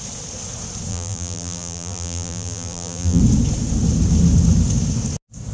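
Steady heavy rain falling on leaves and ground, with a louder low rumble rising about three seconds in and lasting about two seconds. The sound cuts out for a moment near the end, then the rain resumes.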